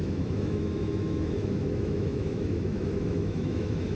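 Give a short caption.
Motorcycle engines running loudly and steadily.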